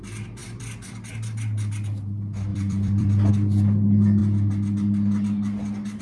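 Felt-tip marker scribbling on cardboard in quick, repeated strokes as a check mark is coloured in. A low, steady hum of unknown source swells up under it, is loudest midway and fades out near the end.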